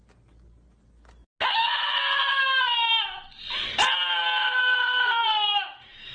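Small long-haired white dog howling: long, high, wavering howls that sag in pitch as each one ends, two in a row, with a third starting near the end. They come in after about a second and a half of quiet.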